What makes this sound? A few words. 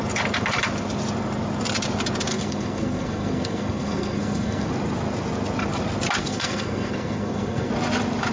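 scissors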